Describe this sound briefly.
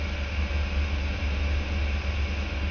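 Steady flight-deck noise of an Airbus A319 in the climb: a constant low rumble under a rushing hiss of air, with no change in pitch or level.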